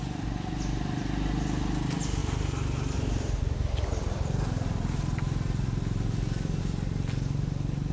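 A low, steady engine hum that grows louder about two seconds in, with a few light clicks and rustles over it.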